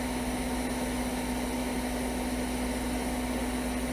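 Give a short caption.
Steady electrical hum with an even hiss from running workbench equipment, one low drone held at the same pitch throughout.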